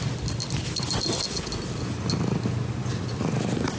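Tabby cat purring faintly close to the microphone, a steady low rumble, with a few light clicks and rustles of fur and blanket and a sharper click near the end.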